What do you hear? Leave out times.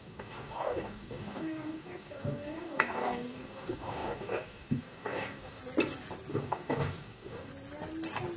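A spoon stirring sweet corn tomato curry in a kadai, with repeated clicks and scrapes against the pan over the steady sizzle of the simmering curry.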